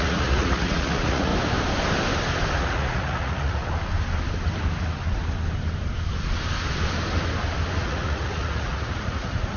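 Small waves washing up a sandy, pebbly beach, swelling twice and easing back, with a steady rumble of wind on the microphone underneath.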